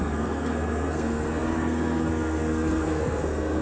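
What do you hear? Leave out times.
Caterpillar 320D hydraulic excavator's diesel engine running steadily under work, its pitched tones shifting as the machine digs and swings.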